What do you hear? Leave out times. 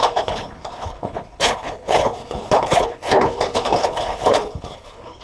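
Knife blade cutting and scoring a thin aluminium sheet, rapid scraping metal-on-metal strokes.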